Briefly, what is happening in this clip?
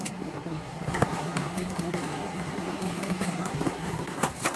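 Steady background hum.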